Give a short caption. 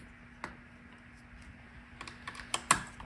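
A small screwdriver clicking and tapping on screws and the parts of a laptop's motherboard as the screws are taken out: an irregular scatter of light ticks and knocks, under which a faint steady hum runs.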